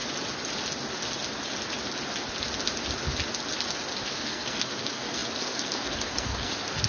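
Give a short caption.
Steady rain falling on a lawn and splashing on a wet patio.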